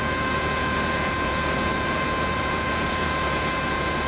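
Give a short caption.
Steady low drone of ship engines and machinery across the harbour.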